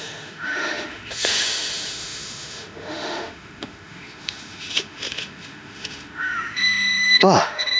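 A serrated digging knife cutting and scraping through turf and soil in several short strokes, with a few light clicks. Near the end a metal detecting pinpointer sounds a steady high beeping tone over a target.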